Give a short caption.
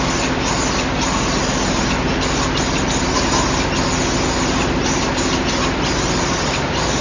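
Aerosol can of OFF! insect repellent hissing as it is sprayed onto a car headlight lens in long bursts with several brief breaks.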